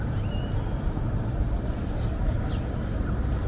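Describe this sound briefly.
Outdoor countryside ambience: a steady low rumble with small birds chirping briefly a few times over it.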